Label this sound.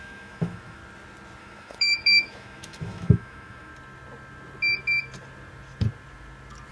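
buzzer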